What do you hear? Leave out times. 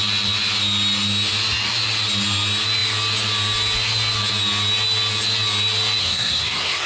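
Electric angle grinder running steadily with a high whine, its abrasive disc grinding body filler and paint off the steel of a car's inner wheel arch and chassis rail, throwing sparks.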